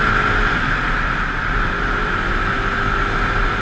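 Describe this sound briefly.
Motorcycle running steadily while riding, heard through a helmet-mounted microphone, with wind rushing past.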